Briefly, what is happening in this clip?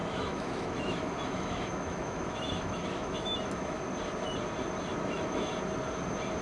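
Eidan 05 series subway train heard from inside the car while running between stations.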